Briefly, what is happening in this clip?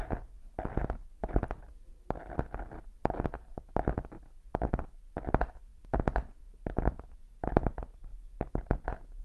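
Close-miked ASMR trigger sounds made along with plucking hand gestures. First come a few soft rustling brushes with short pauses.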